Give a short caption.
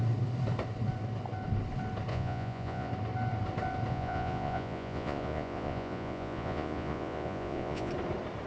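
Level crossing warning bell dinging rapidly while the 285 series Sunrise Izumo sleeper electric train approaches and passes close by.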